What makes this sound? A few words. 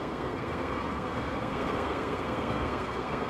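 motorcycle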